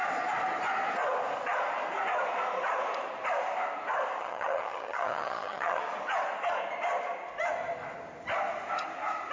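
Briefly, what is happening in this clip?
A dog barking over and over, nearly without a break, with a person's voice mixed in.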